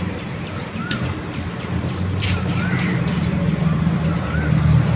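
Sharp, crisp cracks of hollow fried puri shells being broken open by fingers, the loudest about two and a half seconds in, over a low steady hum. A bird chirps a short rising-and-falling note every couple of seconds.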